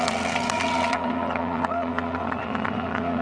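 A live rock band's amplified guitars and bass ring out on one steady held chord, with the crowd cheering and clapping over it.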